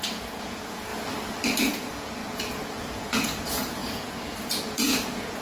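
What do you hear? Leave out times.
Spoons and chopsticks clinking against ceramic plates and bowls as people eat. There are a few sharp clinks.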